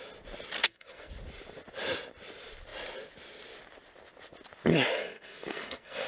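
Heavy breathing of a person out of breath, with footsteps crunching in snow. There is a sharp click about half a second in, and a louder, lower breath or grunt about four and a half seconds in.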